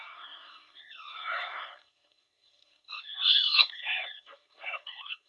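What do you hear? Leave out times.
Newborn puppies crying as they nurse, high wavering whines that slide up and down in pitch.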